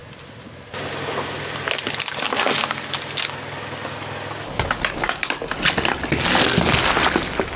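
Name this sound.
crushing objects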